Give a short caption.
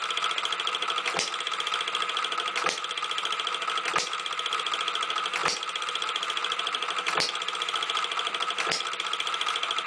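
Homemade model six-cycle hit-and-miss gas engine with a flyball governor running under its own power: a steady mechanical whir and clatter.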